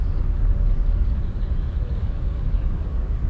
cologne, stadtgarten, weg, schranke
parkambiencen
project:
klang raum garten - fieldrecordings
7 May, ~21:00